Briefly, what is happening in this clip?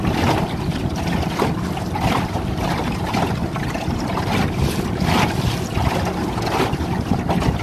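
Small boat moving over choppy sea: water rushing and slapping against the hull in irregular surges, with wind buffeting the microphone.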